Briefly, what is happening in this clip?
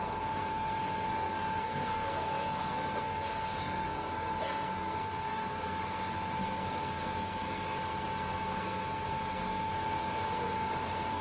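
Continuous namkeen fryer machine running: a steady mechanical hum with a constant high whine.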